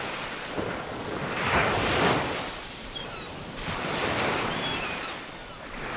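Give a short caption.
Ocean surf.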